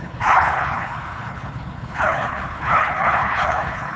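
A dog barking three times: once about half a second in, then twice close together near the end. Each bark trails off in the echo of a large indoor hall.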